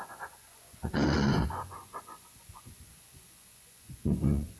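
A person breathing heavily and unsteadily between phrases, the breathing of someone emotionally overwhelmed. There is a loud breath about a second in, a few faint mouth clicks, and a shorter, partly voiced breath near the end.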